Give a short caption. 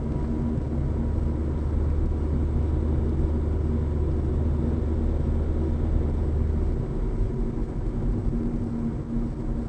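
Road noise inside a car cruising on an interstate highway: a steady low rumble of tyres and engine that swells and eases as the car goes.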